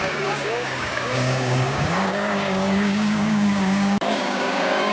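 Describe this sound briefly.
Race car engines at high revs climbing a hillclimb course, the engine note rising and dropping repeatedly with gear changes and throttle lifts.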